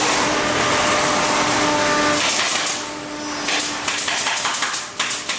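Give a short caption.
Pneumatic nail gun firing into a plywood frame.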